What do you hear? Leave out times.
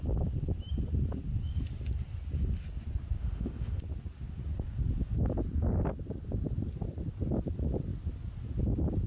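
Wind buffeting the microphone.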